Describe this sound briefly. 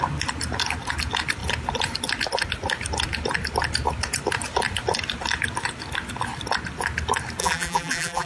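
Boston Terrier puppy eating raw beef, vegetables and yogurt from a bowl.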